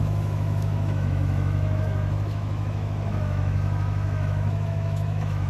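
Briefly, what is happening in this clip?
Kubota DC70 combine harvester's diesel engine running at a steady speed, a constant low drone throughout.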